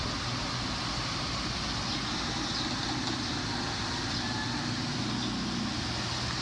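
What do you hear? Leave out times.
Steady low hum over constant hiss, like a small motor or electrical device running without change.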